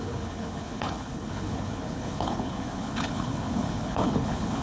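Three sharp knocks, spread unevenly over a few seconds, over faint background noise and a thin steady tone.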